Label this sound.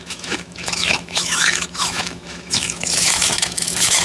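ice chewing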